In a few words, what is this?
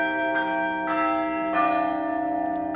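church bell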